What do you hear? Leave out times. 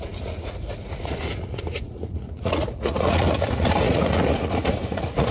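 A person eating a fast-food burger-and-fries meal up close: chewing and handling food and wrapper, with fine crackly clicks.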